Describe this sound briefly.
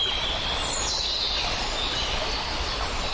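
Small birds chirping in several short bouts over a steady background hiss.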